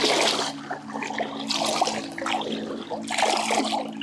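River water splashing in three short bursts at the waterline as a small male Atlantic salmon is released by hand from a rubber-mesh landing net.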